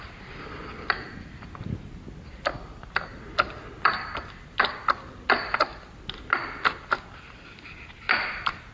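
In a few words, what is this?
timing gear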